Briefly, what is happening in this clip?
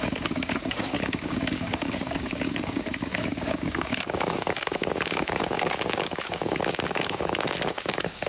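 Popcorn popping in a pan over a fire.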